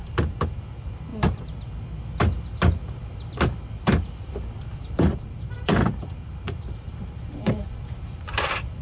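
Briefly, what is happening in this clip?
Hammer blows against the plastic body of a Power Wheels ride-on toy car, about twenty sharp knocks at an uneven pace.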